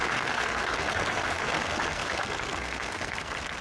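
Audience applauding, many hands clapping densely, gradually dying down toward the end.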